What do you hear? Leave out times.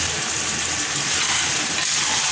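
Minced mutton and bitter gourd slices sizzling as they fry in a steel wok, with a wooden spatula stirring and scraping through them.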